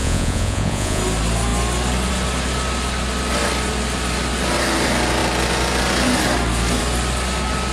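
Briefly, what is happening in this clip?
Green Climber LV600 tracked mower with a mulcher head grinding a tree stump: its Kohler engine runs hard under load while the spinning rotor chews into wood and soil.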